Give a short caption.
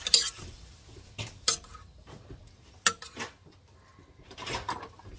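A utensil scraping and clinking against a stainless steel pot and a ceramic plate as food is dished out: scattered clinks and knocks.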